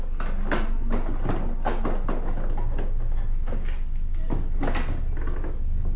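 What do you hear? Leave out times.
Scattered clicks, scrapes and rustles of a tape-wrapped wire being worked by hand through a tight gap in a scooter's plastic fairings and frame, over a low steady hum.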